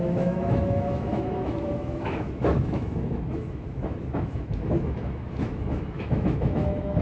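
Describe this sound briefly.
Cabin running sound of an unrenewed Odakyu 1000 series electric train with a GTO-VVVF inverter.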